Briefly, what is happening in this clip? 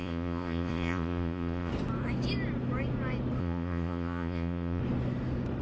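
Road and engine noise inside a moving car's cabin: a steady low rumble with a droning hum, and a few short stretches of a voice over it.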